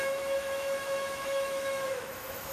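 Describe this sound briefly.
Steam locomotive whistle blowing a long blast that starts slightly lower in pitch and rises as it opens fully, over a low rumble.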